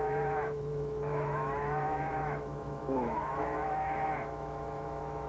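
Lo-fi noisecore recording: a single distorted note held steady under three drawn-out, wavering moo-like cries, each about a second long.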